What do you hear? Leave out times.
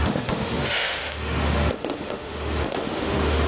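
Fireworks display.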